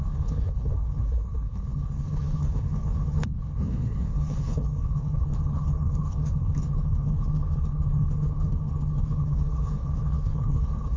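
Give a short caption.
2004 GMC Savana 3500's 6.0-litre V8 idling steadily.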